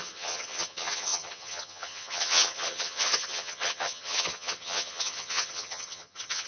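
Dry, crunchy autumn leaves crackling and crinkling under hands pressing them flat onto a glued paper page.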